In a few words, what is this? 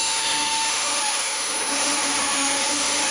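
power tool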